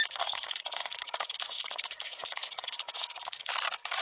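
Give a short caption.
Handling noise of ice scramble being transferred from an aluminium pot into a plastic tub: a metal ladle clinking and scraping in the pot and plastic containers knocking, with a few short high squeaks.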